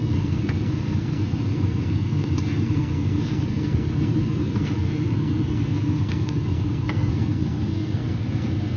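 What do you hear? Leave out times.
A steady low rumble throughout, with a few faint clicks of a plastic spatula scraping a nonstick frying pan as fried rice is stirred.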